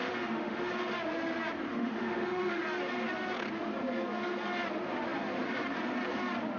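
IndyCar race cars' 2.2-litre twin-turbo V6 engines passing at speed on a road course, cars going by in turn. The engine pitch climbs and drops again and again through gear changes.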